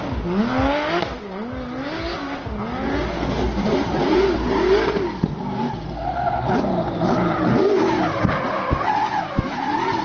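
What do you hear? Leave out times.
Drift cars' engines revving hard, their pitch sweeping rapidly up and down as the throttle is worked, over a constant hiss of rear tyres spinning and squealing in smoky donuts.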